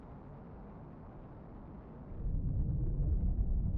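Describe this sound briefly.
Wind rushing over the camera's microphone in flight under a tandem paraglider.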